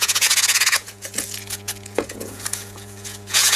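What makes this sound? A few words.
scrubbing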